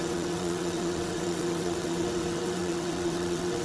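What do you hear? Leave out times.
Vemag HP10C vacuum stuffer running with a steady machine hum.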